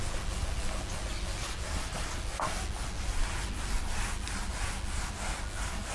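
Handwriting strokes: a run of quick, irregular scratching and rubbing strokes across a writing surface, with one short squeak about two seconds in.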